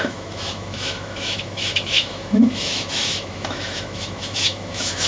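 Fingertips rubbing soft pastel into pastel mat paper to blend it, a series of short, soft scratchy strokes.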